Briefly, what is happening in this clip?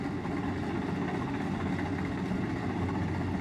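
Kubota DC-70 combine harvester running steadily under load, its diesel engine and machinery making a continuous drone with a low hum.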